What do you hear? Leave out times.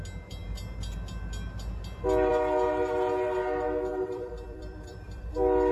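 Buffalo & Pittsburgh GP40-3 diesel locomotive sounding its air horn in the grade-crossing pattern: long, long, short, long.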